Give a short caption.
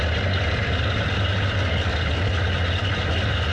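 Box stock outlaw kart's engine running hard at a steady pitch through qualifying laps on a dirt oval, heard from on board the kart.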